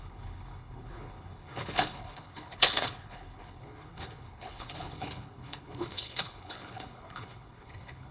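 Light clicks and taps of a phone and a spare back cover being handled and set down on a silicone repair mat, with two louder knocks about two and three seconds in.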